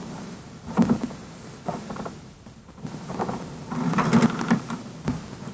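Handling noise at a desk: irregular rustling and shuffling in several short spells, with a short knock about five seconds in.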